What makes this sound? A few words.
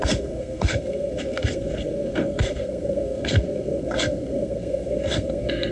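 trading cards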